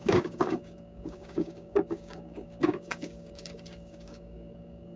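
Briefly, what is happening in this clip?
Intermittent scrubbing and wiping on the metal burner of an electric hot plate: a scouring pad and a tissue rub off rust, with scattered light knocks and clicks as hands handle the hot plate. A faint steady hum runs underneath.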